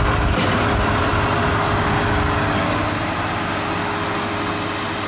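Steady fan hum, with a sharp metal clank about half a second in as a baking tray is pulled off the oven's wire rack.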